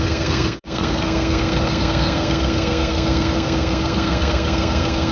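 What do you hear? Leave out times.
Steady machine hum like an idling engine, with a constant low tone and rumble.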